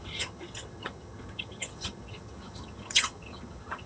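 A mouthful of toasted fried chicken sandwich being chewed close to a clip-on microphone, with irregular soft crunches from the grilled bread crust.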